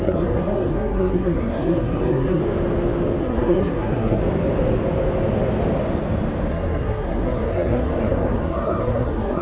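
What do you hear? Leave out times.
Steady road-traffic noise from a busy city road, with trucks and buses running past.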